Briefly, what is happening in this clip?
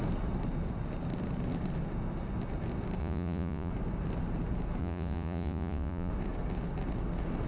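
500 series Shinkansen running at speed through a tunnel, heard inside the passenger cabin: a loud, steady rumble of wheels and rushing air, with a steady high hiss over it.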